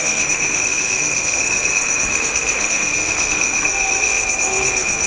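Crickets chirping steadily at night: a fast, even pulsing trill high up over a continuous high insect tone.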